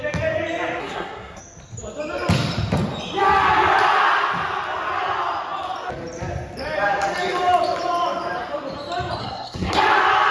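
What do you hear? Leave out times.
A volleyball rally in a large, echoing gym: knocks of the ball being struck and hitting the wooden floor, with players calling out.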